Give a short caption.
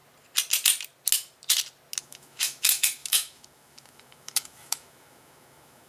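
Mr. Wang Battle Master stainless steel cocking fidget slider being racked over and over: sharp metallic clicks and snaps in quick clusters of two to four.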